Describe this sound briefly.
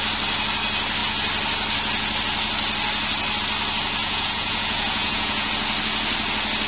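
Bandsaw mill running steadily with a constant hum, its blade sawing lengthwise through a beam of bayur wood.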